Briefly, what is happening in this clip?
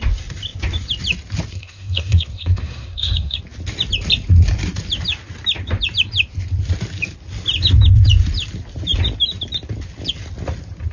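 Month-old ISA Brown chicks peeping.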